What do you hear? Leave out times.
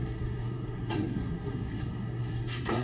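A frisbee thrown and caught back and forth.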